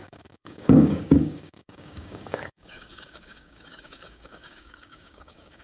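A brief loud call from a voice about half a second in, then a plastic spoon faintly scraping and grinding through granulated sugar and honey in a plastic bowl as the lip scrub is stirred.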